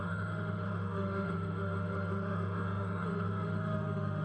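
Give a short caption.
DJI Phantom quadcopter's electric motors and propellers buzzing steadily, heard up close from the GoPro mounted on the drone.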